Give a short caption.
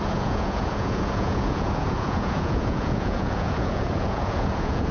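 Motorcycle cruising steadily at highway speed: wind rushing over the microphone, with a steady engine drone and tyre noise under it.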